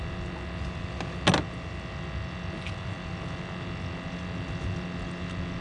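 Green mussel shell being worked open with a knife: one sharp crack about one and a half seconds in and a few faint clicks, over a steady low mechanical drone.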